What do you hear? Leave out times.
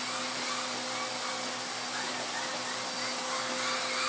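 Upright vacuum cleaner running steadily through its hose attachment, with a steady motor whine under the rush of air.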